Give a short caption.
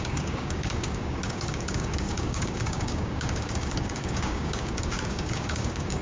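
Fast typing on a 2012 MacBook Pro's scissor-switch laptop keyboard: a dense, irregular run of quick key clicks, starting a moment in after a brief silence.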